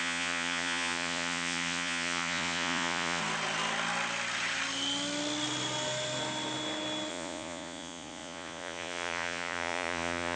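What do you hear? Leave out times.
Align T-REX 800 radio-controlled helicopter in flight: the whine and blade noise of its spinning rotors, shifting in pitch as it manoeuvres.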